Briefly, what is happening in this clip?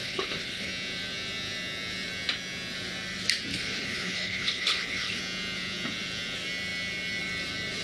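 Electric hair clippers buzzing steadily.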